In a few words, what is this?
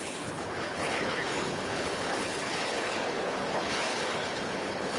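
freight train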